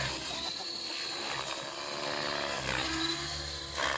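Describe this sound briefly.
Align T-Rex 700E electric RC helicopter flying aerobatics: its main rotor blades whooshing over the high whine of its brushless motor and gears, the pitch rising and falling as it manoeuvres.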